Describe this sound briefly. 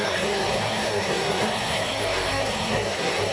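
Sawmill machinery running: an engine hum over a hiss.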